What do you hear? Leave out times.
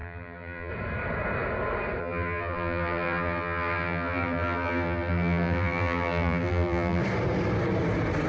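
Jet airliner engines at take-off power as the plane climbs out overhead, their whine slowly falling in pitch.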